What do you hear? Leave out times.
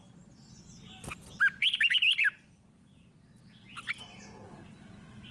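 Red-whiskered bulbul singing.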